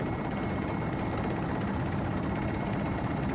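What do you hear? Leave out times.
Steady engine drone, with a faint rapid ticking high above it.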